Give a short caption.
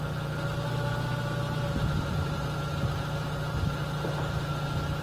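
Railway level crossing warning signal sounding as steady tones over the low hum of an idling engine, with a few faint knocks.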